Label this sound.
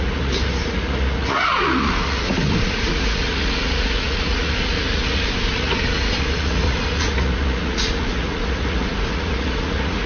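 car suspension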